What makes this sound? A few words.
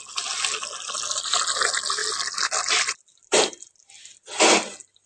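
simmering curry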